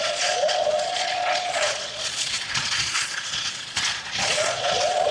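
Two small toy remote-control vehicles spinning in place, their little electric motors and plastic gears whirring with a steady whine in two stretches of about two seconds each, over continuous clicking and crackling.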